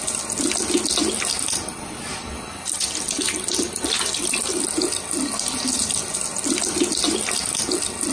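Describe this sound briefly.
Water running from a bathroom sink tap into the basin, a steady splashing hiss with a few sharp clicks or knocks.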